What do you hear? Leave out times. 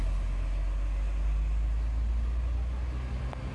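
Hong Kong double-decker tram heard from on board: a steady rumble over street traffic while it stands.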